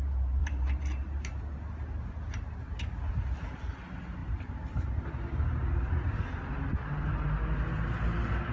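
Metal fence clips being worked onto a steel post and mesh panel: a few light clicks, then one sharp click about seven seconds in, over a steady low rumble.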